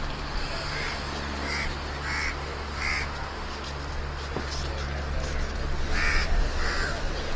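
Crows cawing: a string of short caws about half a second in, then a pause, then two or three more near the end, over a steady low hum.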